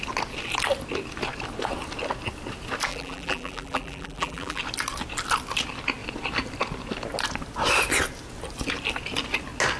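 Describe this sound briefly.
Close-miked chewing of steamed sea snail (whelk) meat: a run of mouth smacks and small clicks, with a few louder ones now and then.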